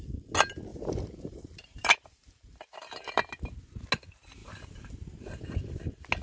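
Hard objects clinking and knocking together, about five sharp clinks spread through, over low scuffling noise.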